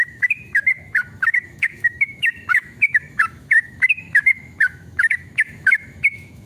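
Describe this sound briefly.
Yellow-vented bulbul (trucukan) singing long runs of rapid, bubbly chattering notes.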